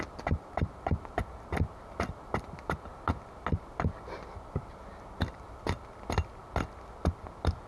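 Hatchet chopping into a thin wooden stick held upright on a log chopping block: a quick, uneven run of sharp wooden knocks, about two to three a second, with a short pause a little before halfway.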